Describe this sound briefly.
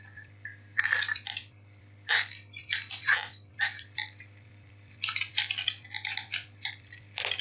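Computer keyboard being typed on in short, irregular runs of faint key clicks with pauses between them.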